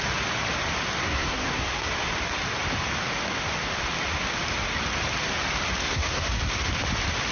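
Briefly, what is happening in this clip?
Steady rain falling on tree foliage.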